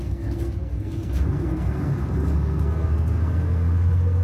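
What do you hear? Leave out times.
Leyland Panther rear-engined single-deck bus running on the road, its diesel engine drone heard from inside the saloon.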